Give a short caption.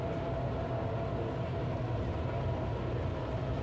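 Airport people-mover tram running through a tunnel, heard from inside the car: a steady rumble with a whine held at one pitch.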